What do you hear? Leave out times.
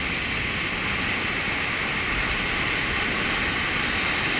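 Sea surf breaking and foaming against the rocks below, a steady rushing hiss that swells and eases slowly, with wind rumbling on the microphone.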